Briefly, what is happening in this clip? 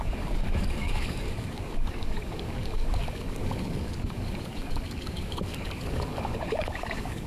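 Water lapping and trickling around a kayak, with a low wind rumble on the microphone and scattered light clicks.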